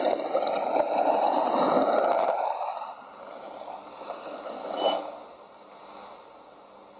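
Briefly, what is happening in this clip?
Rushing-water nature sound from a radio programme, heard through a shortwave receiver.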